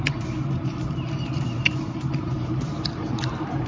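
A person chewing food close to the microphone, with a few sharp mouth clicks, over a steady low background hum.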